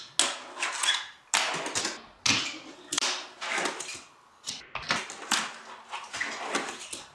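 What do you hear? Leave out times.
A fingerboard (miniature finger skateboard) ridden on a tabletop and a brick ledge.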